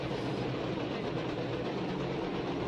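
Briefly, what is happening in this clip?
Steady loud din of a packed street crowd with drums beating, a dense wash of sound with no clear words.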